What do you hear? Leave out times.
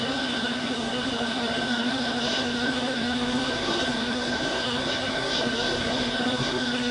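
FPV quadcopter's brushless motors and propellers whining steadily, heard from its onboard camera.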